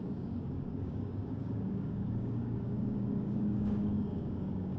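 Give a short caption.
MAN NG 323 (Lion's City G) articulated bus engine pulling under load, its pitch climbing slowly.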